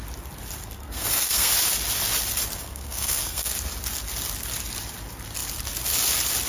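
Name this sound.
plastic bag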